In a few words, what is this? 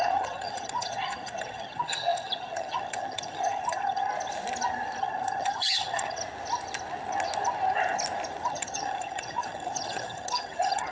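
parakeet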